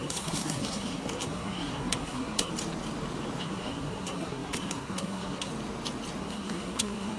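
Crispy Korean fried chicken being bitten and chewed close up, with scattered small crackling crunches, over a steady rumble in a car's cabin.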